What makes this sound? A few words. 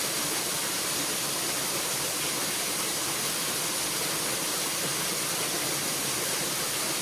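waterfall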